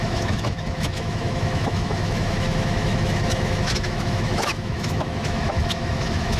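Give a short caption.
Engine running steadily.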